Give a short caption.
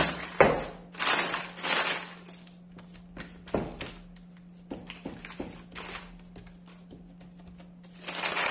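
Baking parchment crinkling and rustling under hands as dough is patted and pressed into a paper-lined round baking pan.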